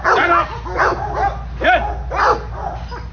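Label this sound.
dog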